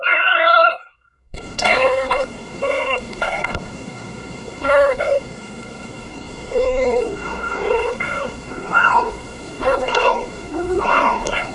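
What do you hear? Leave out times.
Domestic cats meowing.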